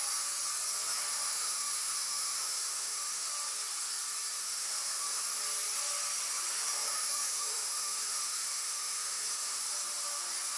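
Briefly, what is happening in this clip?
Walkera V120D02S micro RC helicopter, fitted with an upgraded ESC, flying: a steady high whine of motor and rotor.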